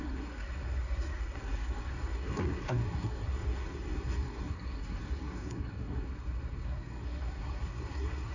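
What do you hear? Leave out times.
A Škoda Fabia's driver door being handled and opened.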